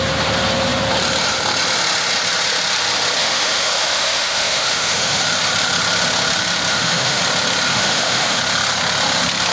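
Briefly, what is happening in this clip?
Bandit towable wood chipper running steadily and loudly while a small tree and its leafy branches are fed in and chipped.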